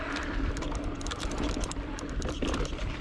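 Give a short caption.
Electric mountain bike being ridden on a dirt trail: a steady motor whine runs under tyre noise and wind rumble on the chest-mounted camera, with frequent rattles and knocks from the bike over rough ground.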